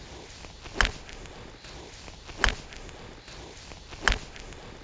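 Three sharp clicks, evenly spaced about a second and a half apart and each about as loud as the others, over a faint quiet background.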